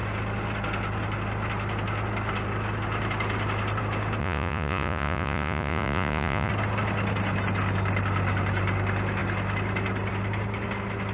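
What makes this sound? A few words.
crawler engine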